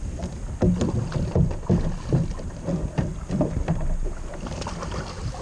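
Wind on the microphone and water against a plastic kayak hull, with a string of short, irregular splashes and knocks about every half second as a hooked snapper thrashes at the surface beside the kayak.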